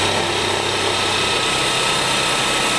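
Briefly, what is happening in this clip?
Air-operated hand shear running continuously as it cuts through sheet-steel patch panel, a steady mechanical buzz with a constant thin whine.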